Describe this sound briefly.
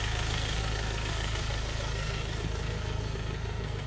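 4x4 pickup's engine running at low revs as the vehicle crawls over, heard from beneath it.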